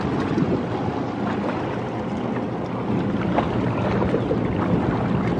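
Small waves lapping and splashing against the rocks of a seawall, a steady wash with many little splashes.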